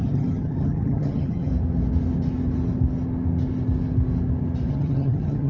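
Steady low rumble of a car's engine and tyres heard from inside the cabin while driving on a highway, with a steady low drone that drops away about four and a half seconds in.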